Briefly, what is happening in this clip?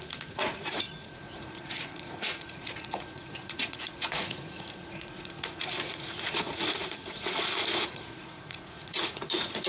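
Wood fire crackling and popping in a round metal fire tray, with irregular metallic clinks and knocks as a metal poker stirs the logs and an iron trivet stand is set over the flames.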